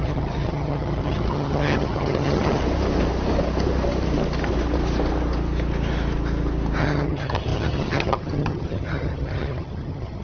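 Wind buffeting the microphone on a moving TVS Jupiter scooter, with the scooter's engine hum steady underneath. It drops away about seven seconds in, leaving quieter wind and faint voices.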